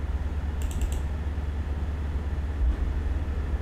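A quick run of about four computer-keyboard keystrokes about a second in, over a steady low electrical hum, with a soft low thump near three seconds.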